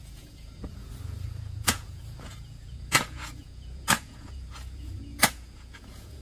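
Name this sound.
hoe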